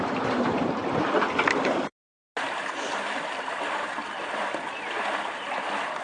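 Lake water sloshing and lapping against a pontoon paddle boat, with a few short sharp splashes about one and a half seconds in. After a brief cut-out, a softer steady wash of water.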